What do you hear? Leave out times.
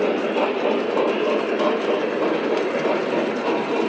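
Several model trains running at once on a multi-level layout, making a steady running noise of wheels and motors on track.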